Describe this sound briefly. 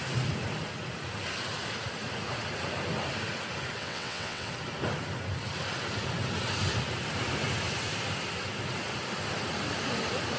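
Wind buffeting the microphone over a steady wash of sea surf.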